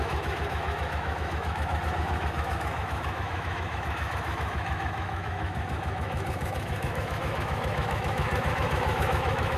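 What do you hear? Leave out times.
Diesel engine of a three-wheeled công nông farm truck running under way with an even, rapid beat of firing strokes.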